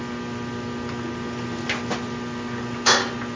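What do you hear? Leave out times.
Steady electrical hum in the shop, made of several constant tones, with scattered faint clicks and taps of metal tools being handled at the milling machine.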